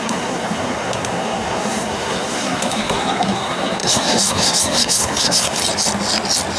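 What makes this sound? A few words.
ferro rod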